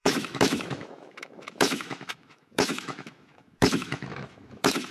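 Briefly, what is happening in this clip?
Close-range rifle fire from carbines.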